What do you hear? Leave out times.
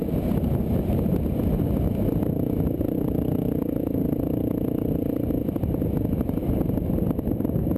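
Dirt bike engine running under steady throttle while riding a dirt trail.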